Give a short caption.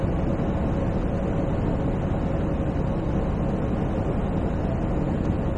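Steady drone inside a semi-truck's cab at highway speed: the diesel engine running evenly with a faint steady hum, under the hiss of tyres on a rain-soaked road.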